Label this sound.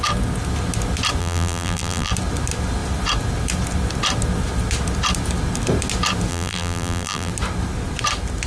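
clock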